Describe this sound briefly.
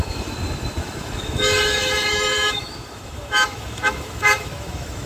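Vehicle horn honking.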